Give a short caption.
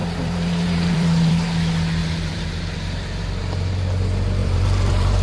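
Motor vehicles passing one after another on a wet road.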